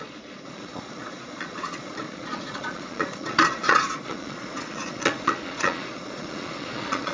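Handheld butane torch hissing steadily while it heats a soft-soldered steam-pipe joint. Pliers click and knock against the metal pipe and engine several times, most of them in the middle, as the pipe is worked loose.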